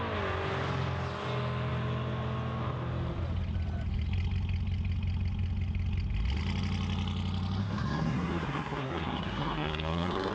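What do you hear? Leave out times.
Loud Audi V8 exhaust.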